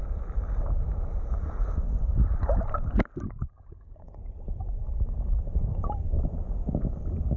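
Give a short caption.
Water sloshing and rushing around a camera held just under the surface of shallow seawater: a heavy, muffled low rumble with scattered crackles and knocks.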